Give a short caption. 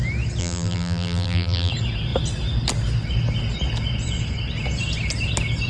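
An alligator's jaws cracking a turtle's shell.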